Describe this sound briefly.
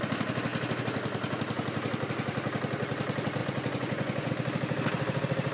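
Craftsman DYT4000 lawn tractor engine running steadily under heavy load while towing a travel trailer.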